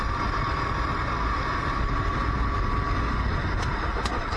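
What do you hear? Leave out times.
Racing kart's engine at high revs under full throttle, heard from the driver's seat, its pitch climbing slowly as the kart gathers speed.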